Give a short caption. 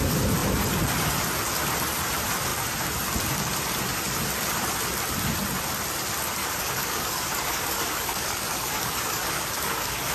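Heavy rain falling steadily in a thunderstorm, with thunder rumbling several times.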